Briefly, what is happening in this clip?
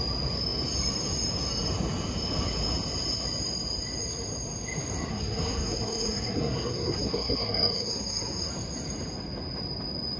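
New York City subway train running on the rails with its wheels squealing. Several high, steady squeal tones come and go over a low, continuous rumble.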